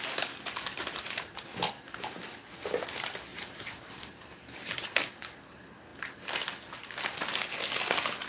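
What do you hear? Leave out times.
Paper bags rustling and crinkling in irregular bursts as they are handled and searched through.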